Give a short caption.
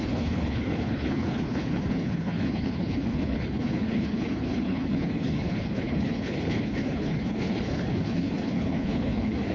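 Mixed freight train's cars, covered hoppers and flatcars, rolling steadily past, a loud continuous rumble of steel wheels on the rails.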